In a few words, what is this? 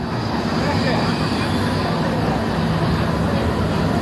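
amusement ride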